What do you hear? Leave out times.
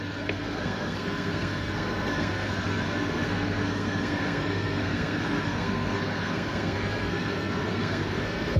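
Steady machine hum with an even, fan-like noise, carrying a low drone and a few fixed tones.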